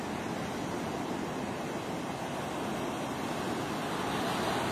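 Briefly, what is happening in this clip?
Surf breaking on a sandy beach.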